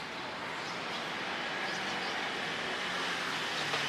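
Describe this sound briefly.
Street traffic.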